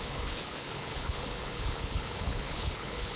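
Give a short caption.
Fire truck engine running steadily to drive the hose pump, under the hiss of water spray hitting smouldering brush.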